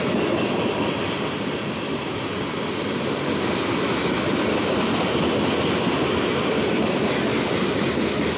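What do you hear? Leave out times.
Freight train of tank cars and covered hopper cars rolling past, a steady, loud rumble and rattle of steel wheels on the rails.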